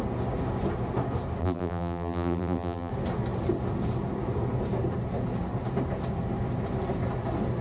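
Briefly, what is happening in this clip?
ČD class 854 diesel railcar under way, heard from inside the driver's cab. A steady diesel engine drone sits over the rumble of wheels on rail, with scattered sharp clicks as the wheels cross rail joints and points.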